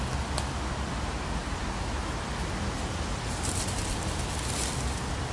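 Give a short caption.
Steady outdoor background noise: a low rumble with a hiss over it.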